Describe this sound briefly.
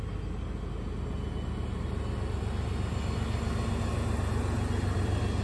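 An MBTA HSP-46 diesel locomotive pushing a departing commuter train of bilevel coaches past at close range.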